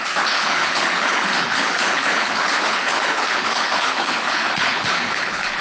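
Applause from a small audience, breaking out at once as the ensemble's vocal piece ends and holding steady, with a few separate louder claps standing out near the end.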